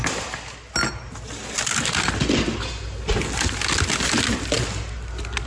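Hands rummaging through a bin of mixed secondhand goods: plastic crinkling and hard objects and wire hangers clattering and knocking together, with a sharp ringing clink about half a second in.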